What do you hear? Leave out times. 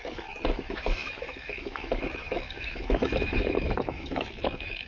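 Santa Cruz Heckler electric mountain bike ridden over a rough grassy trail: irregular clicks, knocks and rattles from the bike and its tyres over the uneven ground.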